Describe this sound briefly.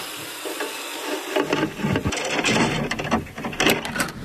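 Wind rumbling on the microphone, with a few knocks and rattles from rigging and gear being handled on deck.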